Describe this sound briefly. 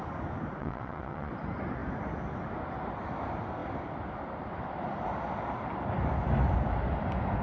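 Steady rumble of a freight train crossing a river bridge, heard from a distance.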